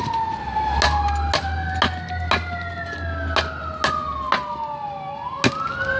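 A Benchmade Bushcrafter fixed-blade knife chopping into a stick, with sharp strikes about two a second. Under the strikes, an emergency-vehicle siren wails, rising and falling.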